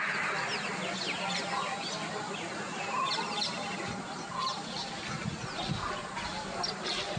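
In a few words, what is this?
silverbill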